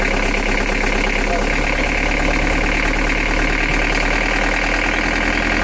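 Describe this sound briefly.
Nanni turbo diesel marine engine, Toyota-based, running steadily with a knock. The owner traced the knock to injectors that needed refurbishing and valve clearances that were slightly out.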